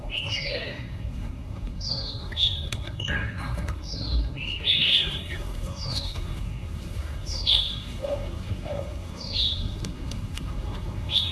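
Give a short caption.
Caged Oriental magpie-robin calling.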